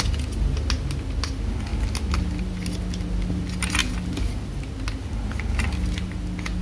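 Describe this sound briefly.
Hard plastic parts of Robot in Disguise Transformers figures clicking and snapping as they are handled and fitted together, scattered sharp clicks at uneven intervals over a faint low hum.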